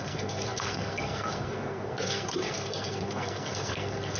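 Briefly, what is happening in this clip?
Red wine poured from a bottle onto chicken pieces and vegetables in a stainless steel hotel pan, a steady pour with irregular small splashes and drips.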